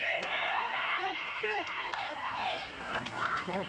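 Field hockey spectators shouting and cheering over one another, many excited voices at once, with a few sharp clacks of hockey sticks.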